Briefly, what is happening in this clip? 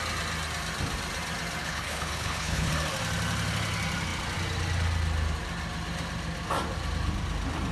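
1992 Suzuki Carry kei truck's 657 cc F6A three-cylinder engine running.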